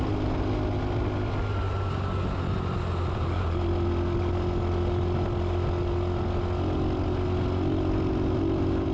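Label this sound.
engine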